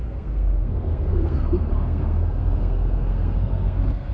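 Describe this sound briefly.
Busy city street: continuous road traffic with a heavy low rumble, and the scattered voices of people nearby.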